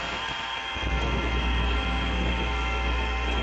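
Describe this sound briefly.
Loud, steady electrical hum and buzz throughout.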